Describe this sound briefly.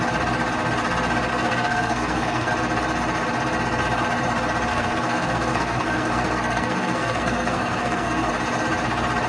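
Keystone K-502 8mm movie projector running: a steady motor and fan hum with the fast, even mechanical clatter of the film transport.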